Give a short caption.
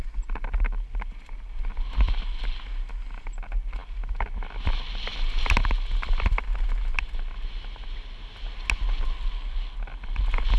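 Downhill mountain bike at speed on a dirt trail: tyres rolling over packed dirt and dry fallen leaves, with frequent sharp knocks and clatters from the bike over bumps, and heavy wind rumbling on the action camera's microphone.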